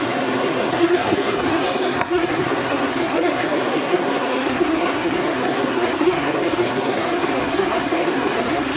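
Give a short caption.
TIG welding rig running during fine finish passes on steel: a loud, steady hiss with a constant hum, unchanging throughout.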